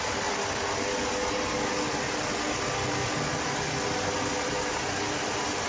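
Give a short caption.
Steady whirring of machinery running.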